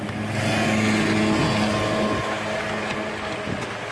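A motor vehicle's engine running close by in the street, a low steady hum that swells over the first two seconds or so and then eases off, over a steady hiss.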